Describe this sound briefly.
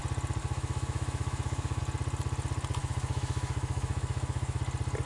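An engine idling steadily nearby: a low, even throb that holds the same speed throughout.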